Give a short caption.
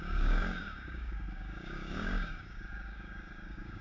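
YX 160cc single-cylinder four-stroke pit bike engine revving up and down moderately as the bike is ridden over a dirt trail. The engine is freshly fitted and being run in, so it is kept off high revs.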